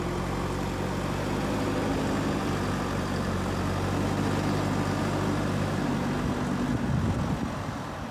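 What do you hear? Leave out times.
JCB 3DX backhoe loader's four-cylinder diesel engine working under load as the front bucket pushes and levels soil.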